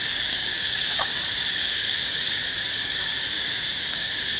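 Steady high-pitched chorus of insects droning without a break.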